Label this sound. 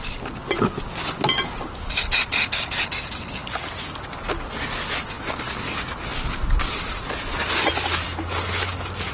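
aerosol spray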